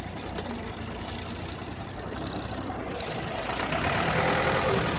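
A tractor engine running steadily, growing louder a few seconds in.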